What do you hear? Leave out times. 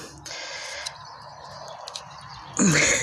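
A woman's breathy exhalation.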